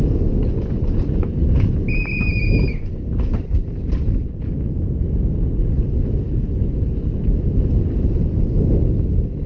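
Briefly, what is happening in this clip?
Wind buffeting a helmet-mounted camera's microphone at downhill mountain-bike speed, mixed with the rumble of tyres rolling over a rough dirt trail.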